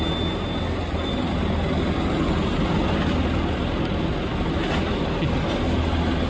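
A motor vehicle's engine running steadily: a low, even hum under a constant wash of road or traffic noise.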